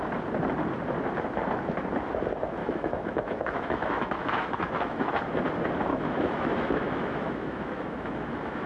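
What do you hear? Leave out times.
Hoofbeats of several horses ridden at speed on a dirt street, a dense clatter.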